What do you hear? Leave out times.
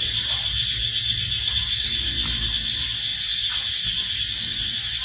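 Steady chorus of insects.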